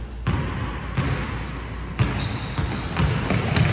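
Basketball bouncing on a hardwood gym floor: a string of irregular thuds in a large hall, mixed with a few short, high sneaker squeaks.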